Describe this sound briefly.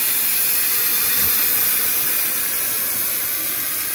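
Aerosol spray adhesive hissing in one long continuous spray as it is applied along a drywall corner to hold a corner bead.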